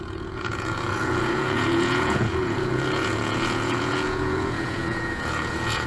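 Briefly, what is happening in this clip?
Motorcycle engines idling at a stop.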